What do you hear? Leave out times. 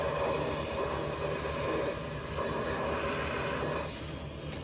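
The 1930 American LaFrance fire engine's T-head engine running steadily with a low hum.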